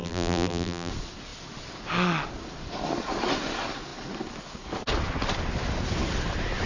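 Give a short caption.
Wind buffeting the microphone and a snowboard sliding and scraping over snow during a run, a steady rushing noise.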